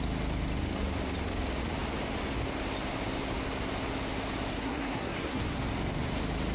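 Steady low rumble of road traffic over the even rush of flowing river water.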